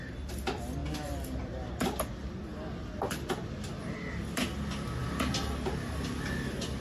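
Knife chopping through a mahi mahi on a cutting board: about five sharp, irregular strikes over a couple of seconds' spacing, with background market chatter.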